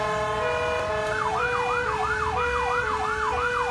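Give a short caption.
Several fire engine sirens sounding at once.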